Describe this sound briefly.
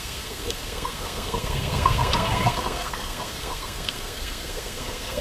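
Underwater.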